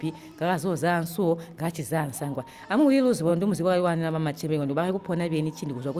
Sikalenge, Binga, Zimbabwe - We are basket weavers in Sikalenge...
Elina Muleya belongs to a group of basket weavers in Sikalenge Ward. Elina tells how the group was formed. She talks about the challenge of getting Ilala leaves for weaving. The palm tree doesn’t grow well in their area. The women have to walk far, in to the neighboring Ward, Simatelele, to find the leaves. Elina describes how the Ilala leaves are cut and prepared for the weaving and about some of the common patterns the women are weaving in to the baskets. It’s a knowledge that mainly the elder women are still having and cultivating. Achievements of the group include that the women are now owning live-stock, chickens and goats; their goal is to have a garden together at the Zambezi (Kariba Lake), grow tomato and vegetable and sell them. A challenge for the group of weavers is the small market in their area, even though they also sell a bit via the Binga Craft Centre.
20 July 2016, ~17:00